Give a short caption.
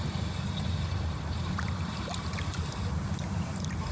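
A hooked fish splashing at the water's surface as it is reeled in: a few short splashes and sloshes.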